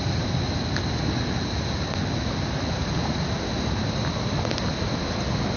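Outdoor ambience: a steady high, thin insect drone over a low wind rumble on the microphone, with a few faint ticks.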